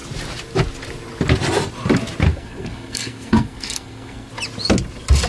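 A string of irregular knocks and bumps from people moving about a small fishing boat while a rod is held against a hooked shark, over a faint steady low hum.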